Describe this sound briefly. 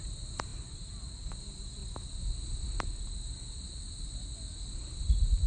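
Insects trilling steadily at a high, even pitch over grassland.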